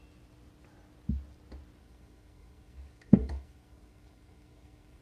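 A few knocks of metal pistons and connecting rods being handled and set down against each other on a towel-covered bench: a dull thump, a small tick, then a sharper, louder knock about three seconds in.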